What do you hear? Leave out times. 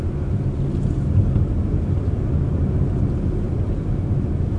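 Steady low rumble of a car's engine and tyres on the road, heard from inside the cabin while driving.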